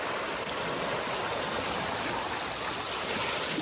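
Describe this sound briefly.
Small ocean waves breaking and washing up a sandy beach, the foaming water hissing up the shore and draining back in slow surges.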